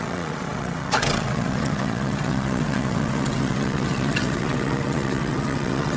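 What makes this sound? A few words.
snowblower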